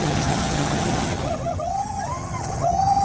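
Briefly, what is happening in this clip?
Rushing whitewater of river rapids, with wind buffeting the microphone.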